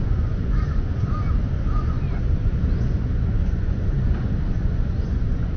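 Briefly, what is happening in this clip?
Steady low rumble of outdoor city background noise with birds calling faintly now and then.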